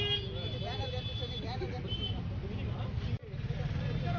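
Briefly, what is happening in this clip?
Street traffic with vehicle horns honking several times, short and long blasts in the first part, over a steady engine rumble and the chatter of a crowd.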